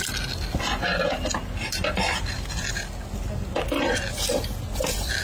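Snake-catching hook knocking and scraping on the concrete pad under an air-conditioner unit: a few sharp, irregular metallic clinks.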